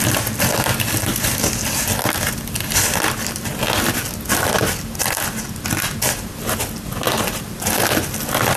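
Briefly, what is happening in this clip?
Hands crushing and pressing a pile of dry hard-soap curls and shavings.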